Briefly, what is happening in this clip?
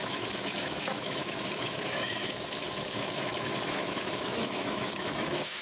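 Steady hissing and rumbling of a large pot of dried red chillies tempering in hot oil over a gas burner.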